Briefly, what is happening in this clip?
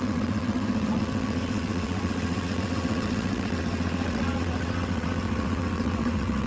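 MSRTC bus's diesel engine running, heard from inside the bus as it pulls out of the stand.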